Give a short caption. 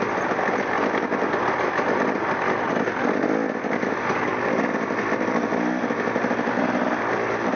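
KTM 300 XC-W dirt bike's two-stroke single-cylinder engine running under way, its pitch rising and falling as the throttle is worked on and off.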